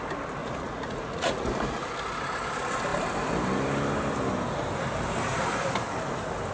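Mazda RX-8's rotary engine running at low speed, with road and driving noise as the car rolls slowly along. Its pitch rises and falls once about halfway through, and there are two sharp clicks, one near the start and one past the middle.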